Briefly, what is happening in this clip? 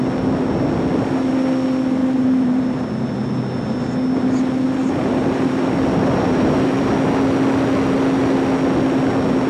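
ParkZone T-28 RC plane's electric motor and propeller droning steadily in flight, with heavy wind rush over the wing-mounted camera's microphone.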